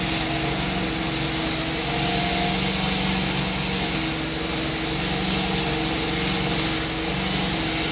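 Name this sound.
machine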